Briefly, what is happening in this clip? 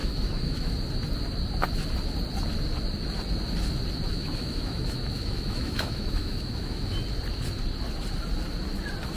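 A steady, high, unbroken insect drone in woodland.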